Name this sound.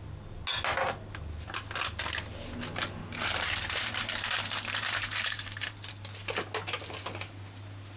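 plastic packet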